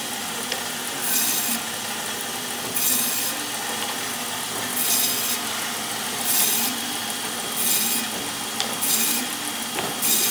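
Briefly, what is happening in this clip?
Meat band saw running steadily while slicing a log of ground beef into patties.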